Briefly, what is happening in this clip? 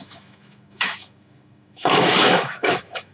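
Irregular clicks, taps and crinkles of small parts and zip-lock plastic bags being handled on a tabletop.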